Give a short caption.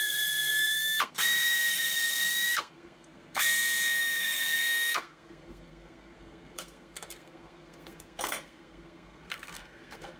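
Pneumatic air drill running in short bursts with a steady high whine and air hiss, match-drilling #41/#42 holes through aluminium elevator stiffeners into the skin.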